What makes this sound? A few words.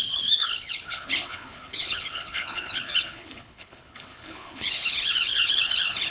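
puppy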